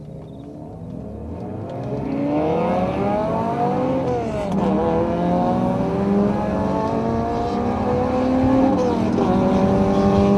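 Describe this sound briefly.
Straight-six engine of a BMW E36 M3, heard from inside the cabin on a spirited downhill run.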